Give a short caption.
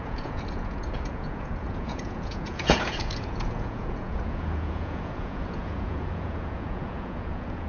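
Harley-Davidson Shovelhead V-twin being kicked over.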